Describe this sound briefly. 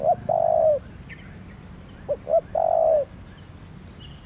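Spotted dove cooing over and over, the call of a trained decoy dove on the ground.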